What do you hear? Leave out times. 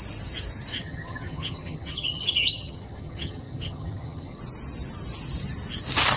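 A steady, high-pitched drone of insects in several layered bands.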